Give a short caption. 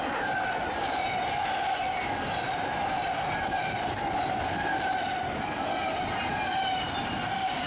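CSX double-stack intermodal freight cars rolling past at speed, wheels clattering rhythmically over the rail with a steady high wheel squeal.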